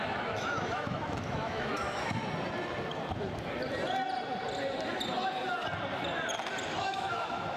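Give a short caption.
Indoor ultimate frisbee play on a wooden sports-hall floor: players' shoes squeaking and thudding on the boards, with players calling out and spectators talking throughout.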